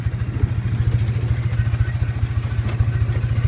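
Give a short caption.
ATV engine running steadily at an even pitch, a low drone with no revving, mixed with rattling as the machine bounces over rough, rocky dirt trail.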